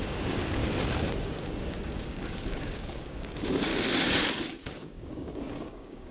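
Wind buffeting the microphone of a snowboarder's action camera, mixed with the board's edges scraping over snow. A louder hissing scrape comes about three and a half seconds in, during a leaning turn, and the noise dies down over the last two seconds.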